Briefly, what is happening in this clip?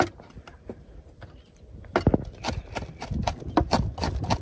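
Repeated chopping, a blade striking wood.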